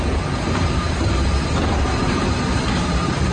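Steady low rumble with hiss inside an airport jet bridge at a parked airliner, with a single knock about one and a half seconds in.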